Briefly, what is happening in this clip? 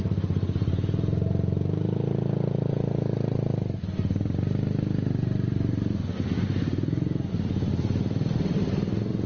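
A blue bajaj auto rickshaw's small engine idling and running close by with a steady rapid pulse, mixed with motorcycle engines around it.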